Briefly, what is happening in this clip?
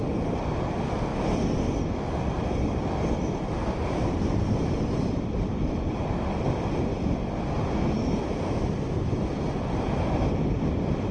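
Steady, loud rush of wind buffeting a helmet-mounted camera's microphone during a fast downhill ski run, mixed with the hiss of skis carving over packed snow.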